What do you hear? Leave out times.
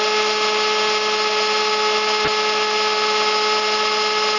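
ShopBot CNC router spindle, set to speed 3 of 6, driving a 1/8-inch carbide end mill through steel plate. It makes a loud, steady ringing whine while cutting.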